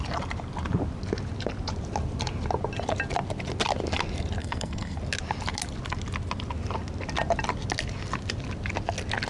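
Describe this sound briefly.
Australian Kelpie chewing raw food with wet mouth sounds and irregular sharp crunches as it bites through a raw chicken foot.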